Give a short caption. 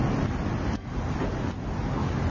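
Loud, steady rushing street noise around vehicles, with wind on the microphone.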